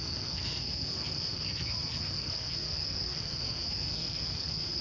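Insect chorus, a steady unbroken high trill, with a few short faint chirps over it and a low rumble underneath.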